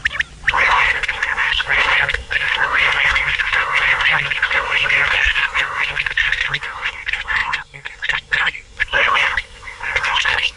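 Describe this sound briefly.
Quail calling.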